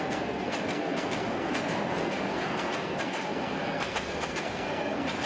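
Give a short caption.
A freight train of empty wagons rolls past, its wheels clattering over the rail joints.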